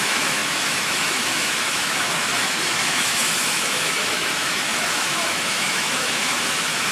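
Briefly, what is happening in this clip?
Soviet class Er 0-10-0 steam locomotive standing and venting steam: a steady, even hiss that does not change.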